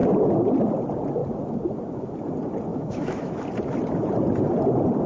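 Muffled underwater rush and gurgle of water churned by a diving bird's plunge, loudest at the start and fading, with a faint click a little over two and a half seconds in.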